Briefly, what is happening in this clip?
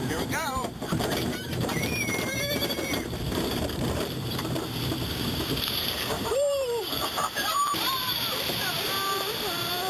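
Rushing, splashing water around a flume-ride boat moving along its water channel, loud and steady, with voices calling out now and then over it.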